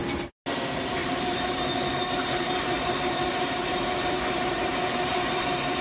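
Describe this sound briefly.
CNC machine running steadily during machining, a continuous mechanical noise carrying a few steady tones.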